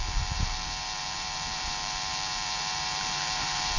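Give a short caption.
Steady electrical mains hum and hiss from an open sound system while no one is talking, with the hiss growing louder.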